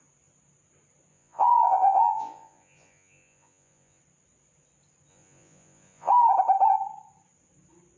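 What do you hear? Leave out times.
Zebra dove singing.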